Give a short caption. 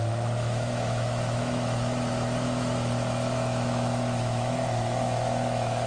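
Dodge pickup truck's engine held at high, steady revs under full load while pulling a weight-transfer sled.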